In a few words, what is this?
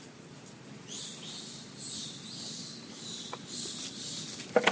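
monkey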